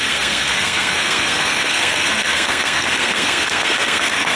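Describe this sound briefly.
Audience applauding: a steady wash of clapping.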